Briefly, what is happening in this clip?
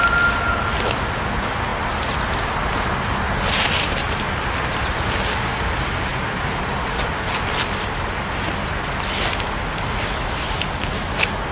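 A steady, high-pitched chorus of insects chirping, typical of crickets, with a few scattered soft clicks and rustles from wire fencing being handled.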